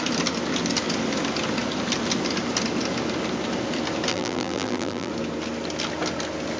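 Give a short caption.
HO scale model freight train rolling along its track: a steady motor hum with rapid fine clicking of the wheels over the rail joints.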